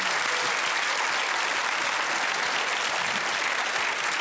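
Studio audience applauding: loud, steady clapping.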